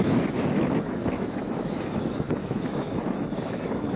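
Wind buffeting the microphone: a steady rushing noise with no distinct engine tone or impacts.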